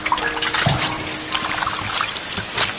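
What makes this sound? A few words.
knife chopping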